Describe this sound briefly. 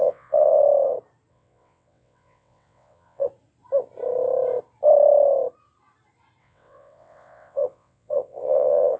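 Spotted dove cooing.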